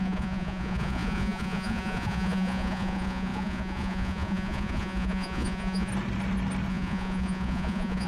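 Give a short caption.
Tractor diesel engine running steadily under way, heard from inside the cab: a continuous low drone that dips and rises slightly in pitch a few times.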